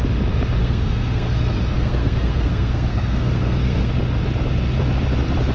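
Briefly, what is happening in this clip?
A BMW touring motorcycle's engine running steadily at cruising speed, with wind rushing over the microphone.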